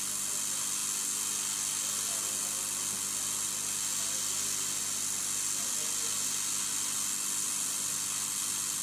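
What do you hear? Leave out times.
Hot air rework gun blowing steadily on a circuit board, a constant airy hiss with a low hum underneath, as it heats a shorted part to desolder it.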